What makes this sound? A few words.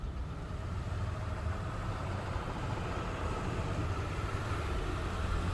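air compressor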